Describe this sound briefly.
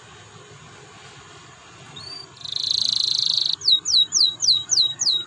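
Domestic canary singing in bouts: long rolling trills of rapidly repeated high notes, broken by a few harsher noisy notes, with short pauses between phrases.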